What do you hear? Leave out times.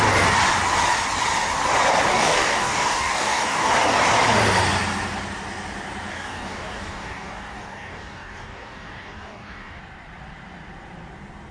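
A train approaching, rushing past at speed and fading away.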